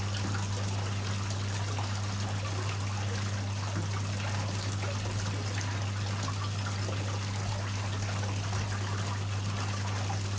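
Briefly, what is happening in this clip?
Steady trickle of running water with a low, steady hum beneath it.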